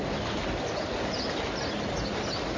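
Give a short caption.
Low, steady rumble of a coastal cargo ship's engine, slowly fading as the ship moves away upriver, mixed with river water noise and scattered faint high ticks.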